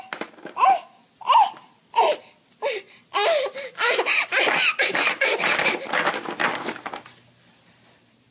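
A seven-month-old baby laughing: first a run of short separate laughs about half a second apart, then a longer unbroken stretch of laughter that stops about three-quarters of the way through.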